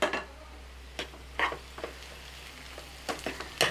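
A white spatula stirring sliced onions with crushed ginger, garlic and green chillies in a non-stick wok: several quick scrapes against the pan over a faint sizzle of frying.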